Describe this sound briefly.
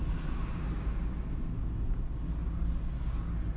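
Mazda Roadster (ND MX-5) on the move: steady low engine and road rumble from the car. Several brief swells of rushing noise rise and fade over it.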